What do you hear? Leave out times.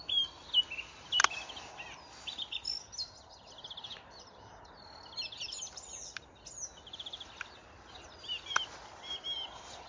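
Songbirds chirping and singing, many short calls and trills one after another, over faint steady outdoor background noise.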